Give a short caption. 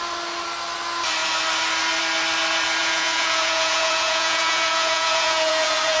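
Router on a CNC ornamental mill running, its bit milling the taper on a square wooden leg blank. The motor's steady whine shifts in pitch a few times as the cut changes, with louder stretches of cutting noise coming and going.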